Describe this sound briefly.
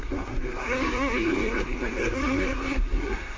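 Honda CR500's two-stroke single-cylinder engine revving up and falling back over and over as it is raced around a motocross track. Heard from the rider's helmet over a steady low rumble.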